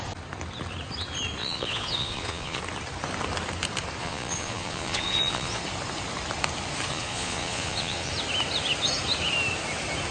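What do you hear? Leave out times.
Wild birds chirping and singing in short scattered phrases over a steady rushing noise of water.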